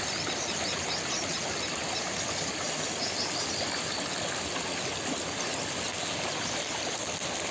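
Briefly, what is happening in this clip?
Steady rushing noise like running water, with a few faint high chirping trills now and then.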